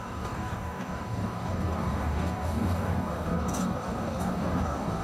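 Electric tram running, heard from inside the passenger car: a low rumble of wheels on rails with a thin, steady whine. The rumble grows louder about one and a half seconds in.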